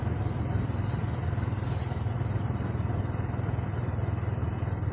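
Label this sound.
vehicle engine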